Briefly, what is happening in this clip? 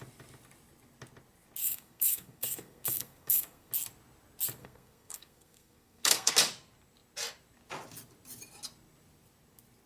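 Metal clinks and clicks of hand tools and steel studs and nuts being handled and fitted on a Harley shovelhead's aluminium crankcase, in scattered bunches.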